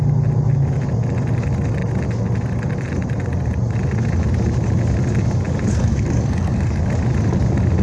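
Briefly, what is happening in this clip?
MAN NG323 Lion's City articulated city bus heard from inside the cabin.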